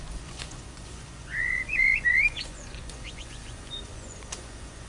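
A bird chirping a short phrase of a few quick gliding notes about two seconds in, with a few faint ticks, over a steady low hum.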